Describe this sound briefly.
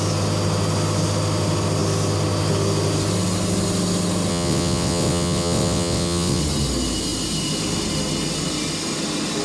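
Wood-Mizer LT70 bandsaw mill running steadily while its band blade saws a board off a sassafras log.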